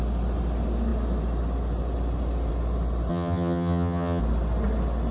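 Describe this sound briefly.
Caterpillar 311 hydraulic excavator's diesel engine running at a steady low hum while its boom lifts a log slab hung on a chain and tips it up on end.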